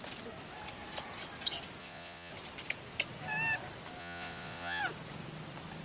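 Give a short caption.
Baby macaque giving scattered thin, high squeaks and a few short pitched coos.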